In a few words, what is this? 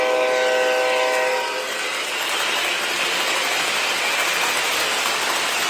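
model train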